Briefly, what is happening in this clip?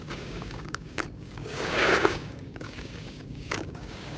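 Hands crumbling and squeezing dry soil and chalky clay lumps in a bucket: gritty crunching and rustling in swells.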